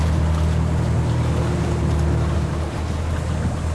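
Small fishing boat's engine and hydraulic net hauler running with a steady low hum, with a faint higher whine for a couple of seconds midway.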